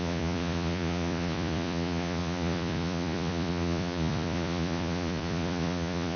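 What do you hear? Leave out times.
Water gushing through the open paddles of a broad canal lock's upper gates into the chamber as the lock fills: a steady, even rush of falling water.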